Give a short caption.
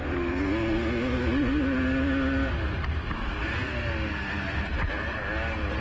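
Two-stroke motocross motorcycle engine running hard, its pitch repeatedly rising and falling as the throttle opens and closes, over a constant heavy low rumble.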